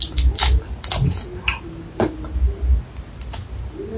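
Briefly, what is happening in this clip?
Shrimp shells being cracked and peeled off by hand.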